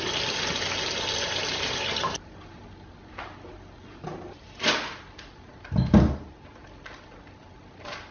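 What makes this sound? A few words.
running water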